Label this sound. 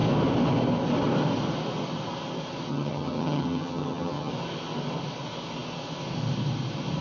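rumble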